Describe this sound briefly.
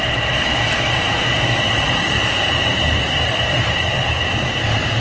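Toronto Rocket subway train running along the platform: a steady low rumble with a steady high whine above it.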